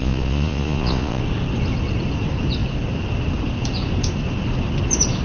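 Small songbirds giving short, high chip calls, scattered through, with a quick cluster at the start and another near the end.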